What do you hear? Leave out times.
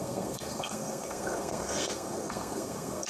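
Close-up chewing and biting of chicken wings and cornmeal dhido eaten by hand.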